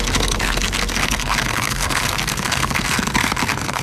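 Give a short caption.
Dot-matrix printer printing a page.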